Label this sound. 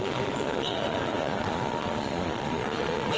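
table tennis ball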